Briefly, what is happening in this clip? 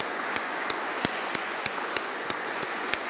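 Audience applauding.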